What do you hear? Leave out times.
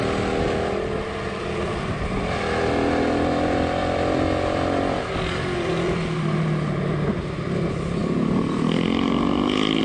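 Motorcycle engine running on the move, its pitch shifting up and down with throttle and gear changes.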